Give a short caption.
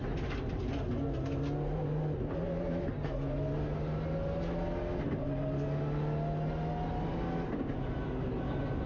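Mitsubishi Lancer Evolution IX rally car's turbocharged four-cylinder engine at full throttle, heard from inside the cockpit: the revs climb and drop back several times as it shifts up through the gears.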